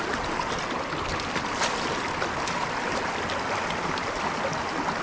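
Small rocky creek's water running steadily over stones, with a few light clicks, the sharpest about one and a half seconds in.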